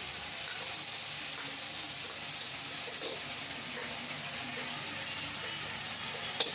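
Food sizzling and frying in a carbon-steel wok over a gas burner while a metal ladle stirs it, a steady hiss throughout. A single sharp knock, the ladle against the wok, comes about two-thirds of the way through.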